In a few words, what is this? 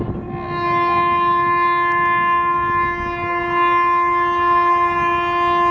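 train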